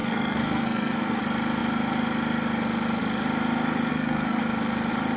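Predator 3500 inverter generator's single-cylinder engine running at a steady speed, an even, unchanging hum.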